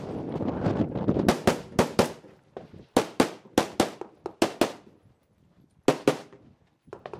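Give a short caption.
Pistol shots fired in quick strings of two to five, with short gaps between strings as the shooter moves between positions, and a rough rustling noise between some of the strings.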